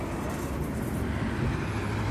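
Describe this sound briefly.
Road traffic passing on a busy highway.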